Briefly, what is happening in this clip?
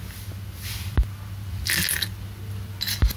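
Ice cubes spooned into glasses of drink: about five sharp clinks of ice and a metal spoon against glass.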